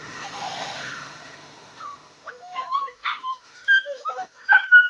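A run of short, high, yelping animal calls in quick succession, starting about two and a half seconds in and loudest near the end. Before them there is a soft rushing hiss that fades away.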